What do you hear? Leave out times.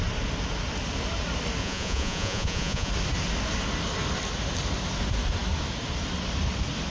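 Wind buffeting the microphone in irregular gusts, over a steady hiss of distant road traffic.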